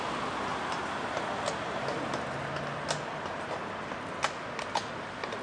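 Steady hum of city traffic, with a few sharp, irregular clicks in the second half.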